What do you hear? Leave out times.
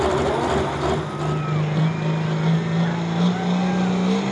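Turbocharged diesel engines of Super Pro class pulling tractors.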